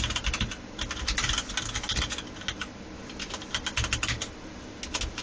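Typing on a computer keyboard: quick, irregular runs of key clicks, with a short lull about three seconds in.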